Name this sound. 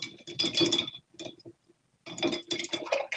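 mechanism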